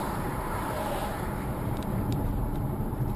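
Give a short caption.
Steady engine and road noise of a moving car.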